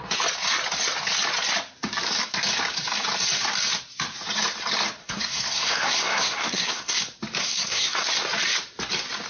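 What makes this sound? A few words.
utensil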